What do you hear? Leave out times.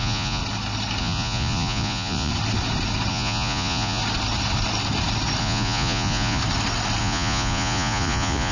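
Tractor engine running as it drives a front-mounted reaper through standing wheat.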